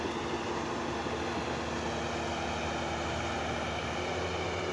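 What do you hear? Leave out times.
Huina toy remote-control excavator's electric motors and gears whirring steadily as it works the sand, with a few sharp clicks.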